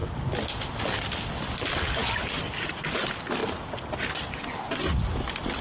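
Dry twigs and dead stems snapping and brush rustling as a person forces a way on foot through dense undergrowth, with scattered sharp cracks, the loudest a little after three seconds in and again past four seconds.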